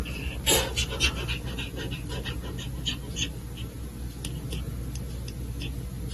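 A cat panting: faint, quick breaths, about four a second, through the first two thirds.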